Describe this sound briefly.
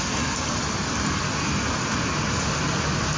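Steady low rumbling background noise with a faint hiss above it and no distinct events.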